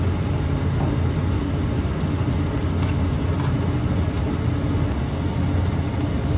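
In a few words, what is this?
hum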